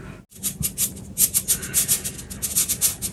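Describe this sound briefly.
Chef's knife cutting raw chicken breast on a bamboo cutting board.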